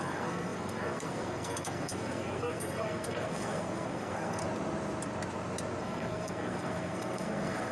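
An engine running steadily at idle, under faint, indistinct voices, with a few sharp clicks about one and a half and two and a half seconds in.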